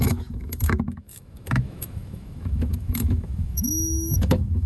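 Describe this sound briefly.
Ratchet wrench clicking and metal tools clinking against engine parts as bolts are worked by hand. A steady low rumble runs underneath.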